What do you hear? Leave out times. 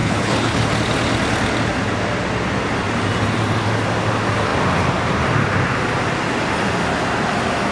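Steady street traffic noise with a low engine rumble from vehicles.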